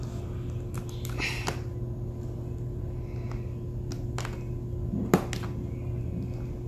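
Scattered small clicks and taps of a diamond-painting drill pen setting resin drills onto the canvas through a plastic placement template, the sharpest about five seconds in, over a steady low hum.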